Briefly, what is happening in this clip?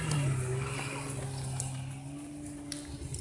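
A motor running steadily with a low hum.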